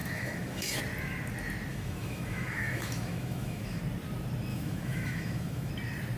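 Stainless steel dishes clink sharply about half a second in, with a lighter knock about two and a half seconds in, as a steel bowl is lifted and tipped over a steel plate. Crows caw repeatedly in the background over a steady low hum.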